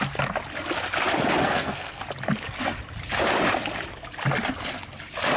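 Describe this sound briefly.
A plastic bucket bailing muddy water out of a shallow ditch.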